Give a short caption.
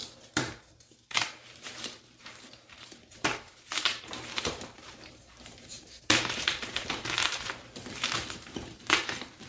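Blocks of gym chalk, plain and dyed, crushed and crumbled between the hands.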